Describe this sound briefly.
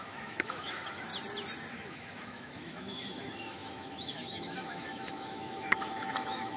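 Small birds chirping over faint outdoor background noise.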